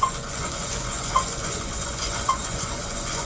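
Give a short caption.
Monark cycle ergometer pedalled at an easy recovery pace: a steady whirring hiss from the flywheel running under its friction belt.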